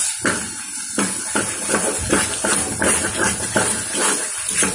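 Spatula stirring a thick, cooking green-pea halwa paste in a nonstick kadai, scraping the pan about two to three times a second.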